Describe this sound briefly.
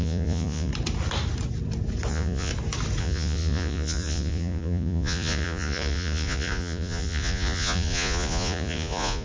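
Paper money being handled: rustling and crinkling with scattered light clicks and knocks.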